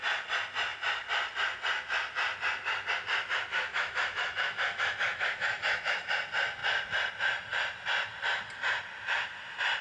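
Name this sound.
model locomotive sound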